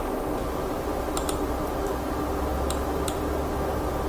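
A few faint computer mouse clicks, in two pairs about a second and a half apart, over a steady low hum.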